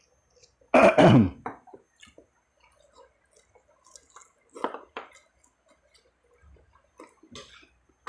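A man clearing his throat loudly once, about a second in, followed by quieter short mouth sounds as he eats with his hands.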